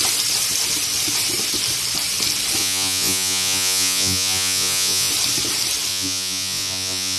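Garlic-ginger paste sizzling in hot oil with mustard and cumin seeds in a non-stick pan: a steady hiss with light crackling, easing slightly near the end.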